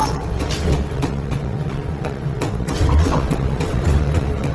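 MARTA rail car heard from inside, its low rumble steady, with two short thumps about three and four seconds in.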